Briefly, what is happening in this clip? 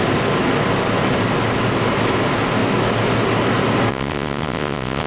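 Steady road noise inside a moving car's cabin: tyres on wet asphalt and the engine at a steady cruise.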